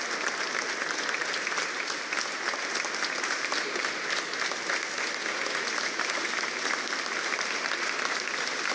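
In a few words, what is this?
applause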